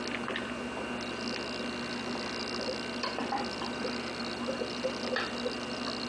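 Aquarium fish feeding at the water surface, making scattered small lip-smacking clicks and pops, a few louder than the rest, over a steady background hum.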